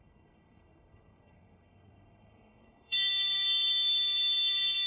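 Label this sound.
drone buzzer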